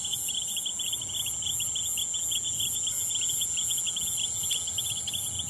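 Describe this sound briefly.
Insects, likely crickets, chirping steadily in a fast, even pulsing rhythm at a high pitch.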